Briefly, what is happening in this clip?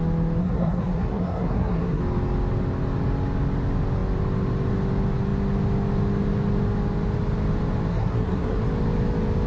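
A 2022 Volkswagen Golf GTI's turbocharged four-cylinder engine pulling hard at full throttle through its 7-speed DSG, heard from inside the cabin over road and tyre noise.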